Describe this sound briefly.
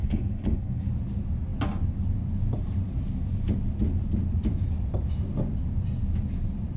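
Kitchen knife chopping squash into strips on a plastic cutting board.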